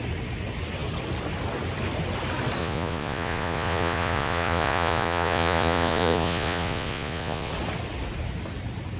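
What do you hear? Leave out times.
Steady rushing noise of wind, swelling and easing a few times, with a low rumble from wind buffeting the microphone.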